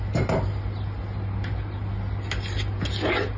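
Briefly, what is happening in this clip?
Spoon and silicone spatula scraping brownie batter out of a plastic bowl and spreading it over a parchment-lined baking tray: scattered short scrapes and taps.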